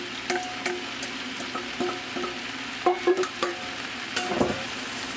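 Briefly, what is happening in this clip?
Noodles and vegetables sizzling in a large aluminium pot while a wooden spoon knocks and scrapes noodles out of a metal bowl, each knock ringing briefly on the metal.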